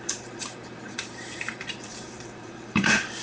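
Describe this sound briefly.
Trading cards being handled by hand: a string of soft, brief rustles and slides of card stock and sleeves.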